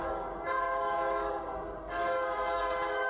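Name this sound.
train horn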